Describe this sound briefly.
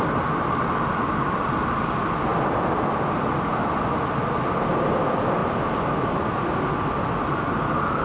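Steady drone of an underground metro station, a constant rumble with a high whine running through it and a few faint ticks.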